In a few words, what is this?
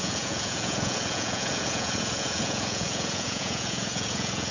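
rail bike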